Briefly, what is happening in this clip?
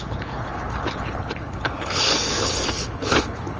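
Close-miked eating sounds: wet chewing and slurping of noodles and spicy soup.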